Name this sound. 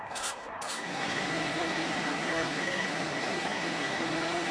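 scraper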